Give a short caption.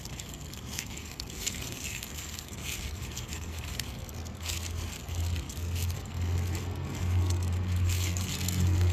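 A disposable plastic glove and a cat-treat pouch crinkling as the treat is squeezed out by hand.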